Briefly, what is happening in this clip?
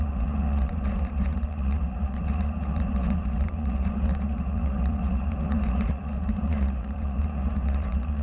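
Steady wind rumble and tyre noise from a road bicycle riding at speed, picked up by a camera mounted under the saddle, with a faint steady hum of a few tones above it.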